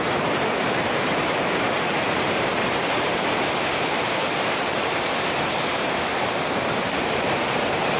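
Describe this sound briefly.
Ocean surf breaking on a sandy beach: a steady wash of noise that swells and eases gently as the waves break and run up the shore.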